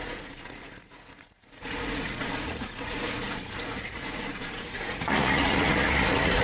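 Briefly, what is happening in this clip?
Water rushing and splashing.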